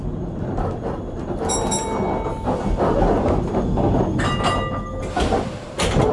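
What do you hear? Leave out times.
Vintage electric tram in motion, heard from inside.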